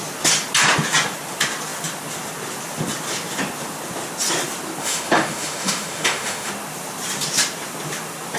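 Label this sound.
knocks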